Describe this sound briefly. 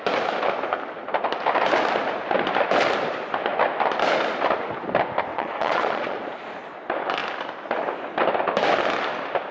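Fireworks going off: a few scattered pops.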